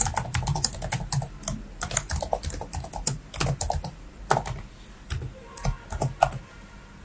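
Typing on a computer keyboard: a quick, irregular run of keystrokes that stops about a second before the end.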